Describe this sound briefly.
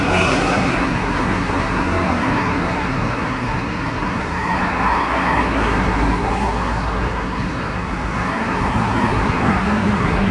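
Street traffic ambience.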